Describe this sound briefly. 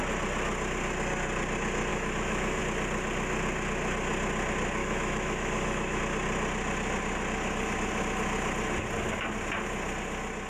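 Diesel engine of a backhoe loader running steadily as it digs.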